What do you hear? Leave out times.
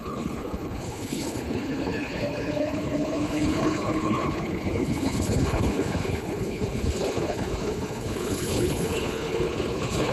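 Hankyu 8300 series electric train accelerating away, its Toyo Denki VVVF inverter and traction motors giving a whine that climbs in pitch as several tones, over rhythmic wheel clatter at rail joints.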